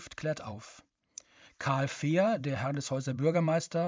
herleshausen - sowjetischer soldatenfriedhof
Produktion: Deutschlandradio Kultur/Norddeutscher Rundfunk 2009
16 August 2009, 22:24